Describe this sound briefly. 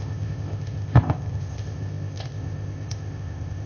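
Blueberry oat pancake batter sizzling in hot butter and oil in a frying pan as spoonfuls are laid in, with a few sharp clicks of the spoon against the pan. A steady low hum runs underneath.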